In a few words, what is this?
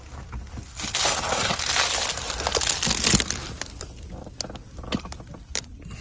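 rustling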